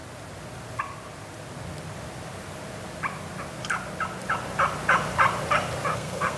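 Turkey yelping: one note about a second in, then a run of about a dozen short yelps at three or four a second that grow louder and then tail off. A brief rustle follows near the end.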